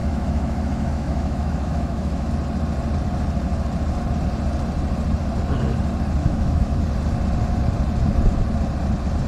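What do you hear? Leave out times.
CRF tomato harvester working in the field.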